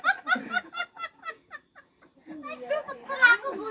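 Hearty laughter: a quick run of short 'ha' bursts, about five a second, that fades out within the first two seconds. After a short pause a voice comes in again, rising and falling.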